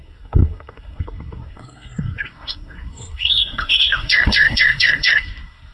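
A bird calls with a slurred note, then a quick run of about six sharp chirps a little past the middle. Low dull splashes come now and then from hands working in shallow muddy water.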